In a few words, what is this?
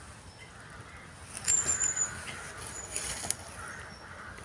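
footsteps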